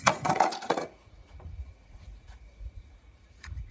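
Small die-cast metal toy car rattling down a plastic slide and clacking into plastic balls. This ends about a second in, and faint scattered clicks and taps follow.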